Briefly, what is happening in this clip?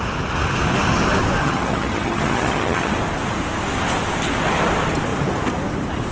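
Small waves breaking and washing up the beach.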